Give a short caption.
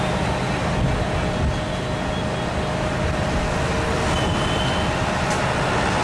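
A vehicle engine running steadily at idle amid street traffic noise, with a few short high-pitched tones now and then.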